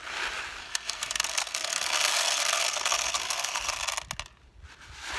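A paper seed packet being handled close by, crinkling and rustling for about four seconds before it stops abruptly, followed by a shorter, fainter rustle near the end.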